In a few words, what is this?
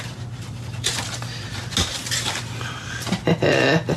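paper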